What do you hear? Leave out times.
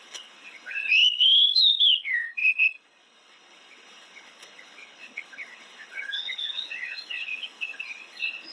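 Oriental magpie-robin singing.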